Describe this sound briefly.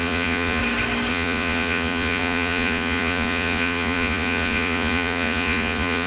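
Film projector running: a steady mechanical whir with a constant hum, unchanging in level.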